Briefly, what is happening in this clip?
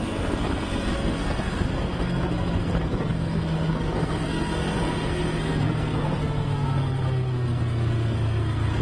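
Honda VFR800X Crossrunner's V4 engine on the move through bends. The pitch falls as it slows.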